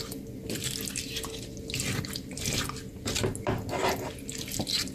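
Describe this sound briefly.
A spatula stirring chunks of potato, carrot and celery into thick beef stew in a pan: irregular wet squelches and clicks of the utensil against the pan, over a faint steady low hum.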